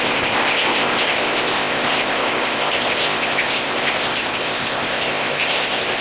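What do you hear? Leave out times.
Steady rain falling.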